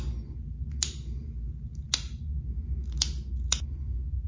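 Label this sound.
razor cap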